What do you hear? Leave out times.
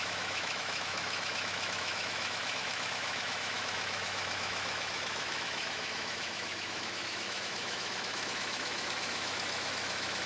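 SAME Centauro 60 tractor's diesel engine running steadily.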